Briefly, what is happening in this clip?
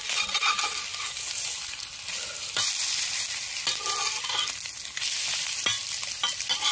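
Eggs sizzling on a hot stone slab while a metal blade stirs them, scraping and clicking against the stone.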